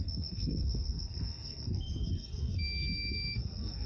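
An insect chirring steadily at a high pitch, over an irregular low rumble of wind or handling noise on the microphone.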